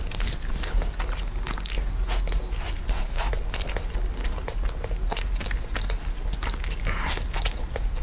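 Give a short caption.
Close-miked eating of a crusty bread bun: biting and chewing, with many small crackles from the crust, over a steady low hum.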